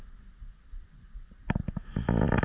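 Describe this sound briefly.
Spinning reel being worked while a fish is on. Scattered sharp clicks and knocks of the reel and hands.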